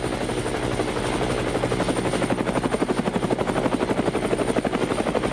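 Helicopter rotor chopping in a fast, even beat, growing a little louder about one and a half seconds in.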